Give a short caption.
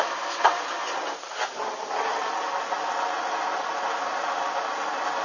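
A few light clicks and knocks.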